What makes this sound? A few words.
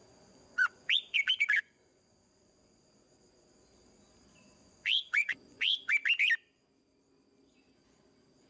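bulbul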